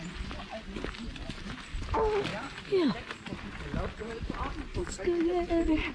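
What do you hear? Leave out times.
Indistinct voices of people with short vocal exclamations, over footsteps on a cobblestone path.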